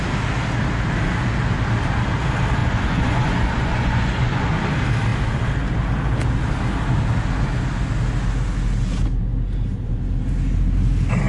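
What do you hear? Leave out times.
Car interior road noise while driving in city traffic: a steady low rumble of engine and tyres.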